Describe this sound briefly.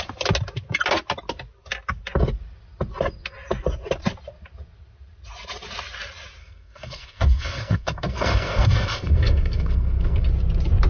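Knocks and rustling as a backpack is put into a Honda Element and someone climbs into the driver's seat.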